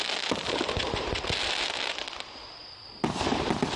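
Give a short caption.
Multi-tube fireworks cake firing: rapid shots and bursts with dense crackling.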